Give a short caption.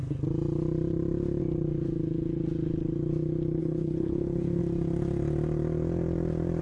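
Trail motorcycle engine with an aftermarket Norifumi exhaust running under throttle while riding.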